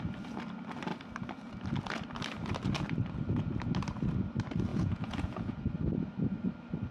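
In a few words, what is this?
plastic bag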